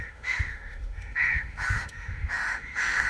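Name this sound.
crow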